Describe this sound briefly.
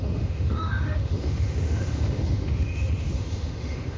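Intermodal freight train's double-stack container cars rolling past on the rails.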